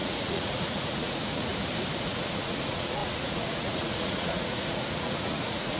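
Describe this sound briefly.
Waterfall pouring in many strands down a rock cliff: a steady, even rush of falling water.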